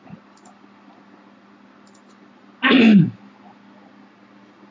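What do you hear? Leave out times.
A person's short breath.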